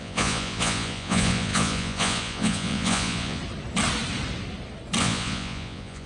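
Drill team performing an armed exhibition routine: about ten sharp, echoing impacts of drill rifles and boots in a large hall. The impacts come every half second or so at first and are sparser in the second half.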